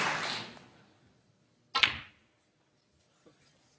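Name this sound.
crowd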